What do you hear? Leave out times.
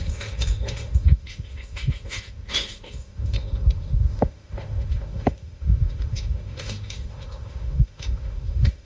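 Metal chains, rings and buckles on a mule's leather work harness jingling and clinking as the harness is unbuckled and taken off, with scattered knocks throughout.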